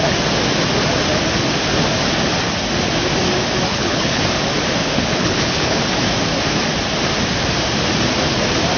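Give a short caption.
Minoo Falls, a tall waterfall plunging down a rock face into its pool: a steady, unbroken rush of falling water.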